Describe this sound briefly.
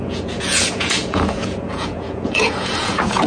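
A book being handled and its paper pages flipped: a string of separate rustles and soft taps over a low steady hum.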